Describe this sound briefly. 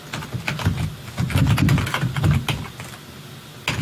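Typing on a computer keyboard.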